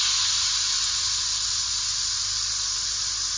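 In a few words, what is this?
fizzing baking soda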